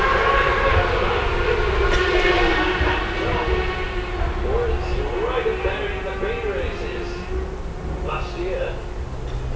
Jacksons Ln, Scarborough, UK - olivers mount road racing ... 2021 ...
bob smith spring cup ... 600cc group A and B qualifying ... dpa 4060s to MixPre3 ...